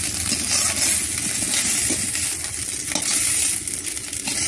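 Small mourala fish sizzling steadily in hot oil in a karai as they finish frying crisp. A few sharp clicks and scrapes of the spatula against the pan, the strongest about two and three seconds in, as the fish are lifted out.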